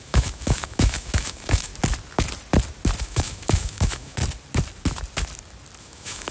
Sound effects > Objects / House appliances
Running on concrete with jump and landing
Thanks. i’ll make it a little scavenger hunt for me
concrete, footsteps, landing, movement, parkour, running, shoes